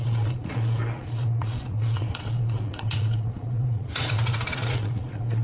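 Small clicks and knocks of tools and parts being handled on a workbench, with one sharp metallic clink about four seconds in, over a low hum that pulses about twice a second.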